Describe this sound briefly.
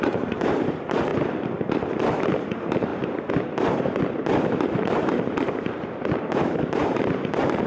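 Ghettoblaster 144-shot (4×36) fireworks combination cake firing, rapid shots launching one after another with bursts and dense crackling, without a break.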